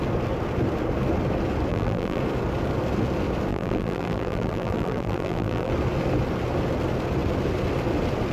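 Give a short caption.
Steady road noise from inside a car driving on a wet highway: tyres running on wet pavement and the engine, heard through the cabin as a constant low rumble.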